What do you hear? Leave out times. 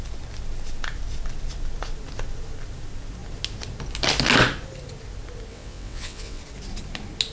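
Small clicks and handling noises of the plastic headband parts of a Beyerdynamic DT252 headphone being worked apart by hand.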